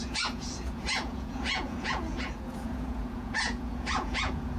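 A young Chihuahua puppy whining in short, high-pitched cries, about nine of them with uneven gaps.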